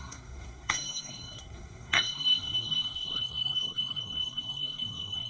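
Tuning fork struck: a short tap with a brief ring about a second in, then a sharper strike about two seconds in, after which the fork rings with a clear steady tone that slowly fades.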